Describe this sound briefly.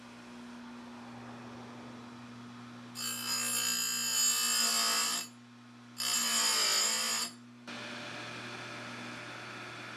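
Electric bench chainsaw-chain grinder sharpening the cutter teeth of a chain.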